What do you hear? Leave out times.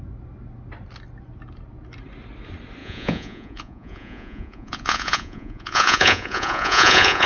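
Glass marbles running through a clear plastic marble run: scattered clicks and knocks as they drop through the tubes and tracks.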